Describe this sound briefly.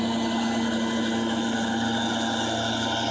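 Stihl SR 440 backpack mist blower, its two-stroke engine and fan running steadily and loud while blowing spray. The pitch holds constant throughout.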